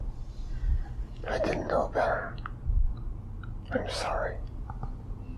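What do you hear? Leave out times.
A man whispering in three short, breathy phrases.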